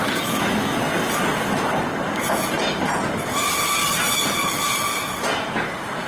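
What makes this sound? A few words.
train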